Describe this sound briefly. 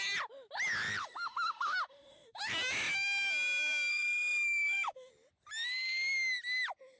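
High-pitched human screaming: a run of shrill shrieks with bending pitch and short breaks between them.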